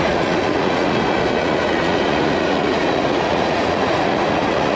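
Freight cars of a passing train rolling by: a steady rolling noise of steel wheels on rail with the rattle of the cars.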